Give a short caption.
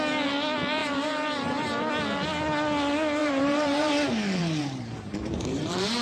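Racing speedboat engine running hard at high revs.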